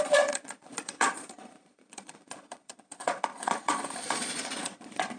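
Scattered small clicks and rustles of stiff red PVC-insulated wire being handled and pushed into the top screw terminal of a modular two-way switch. The clicking is sparse, pauses briefly about one and a half seconds in, then becomes busier in the second half.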